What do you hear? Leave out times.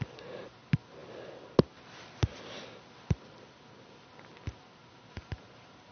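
Irregular taps on a tablet touchscreen, about a dozen short, sharp clicks spaced unevenly.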